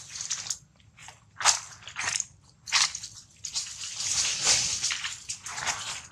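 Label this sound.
dry leaves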